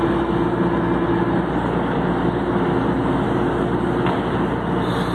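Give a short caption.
São Paulo Metro train standing at the platform with its onboard equipment running in a steady hum that holds a few low tones.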